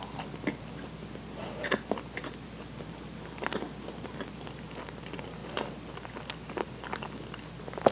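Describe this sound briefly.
Close-up chewing of a Twinkie sponge cake: steady mouth sounds with many small, sharp clicks and smacks scattered throughout, a few louder than the rest.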